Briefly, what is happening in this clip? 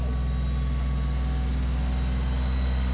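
Kioti compact diesel tractor engine running steadily under load as it pulls a back blade along a dirt road, growing gradually louder as it comes closer.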